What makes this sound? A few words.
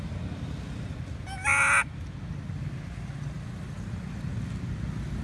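outdoor ambience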